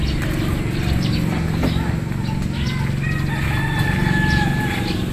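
A rooster crowing once, a long held call starting about three seconds in, over a steady low rumble that is loudest at the start and fades over the first two seconds.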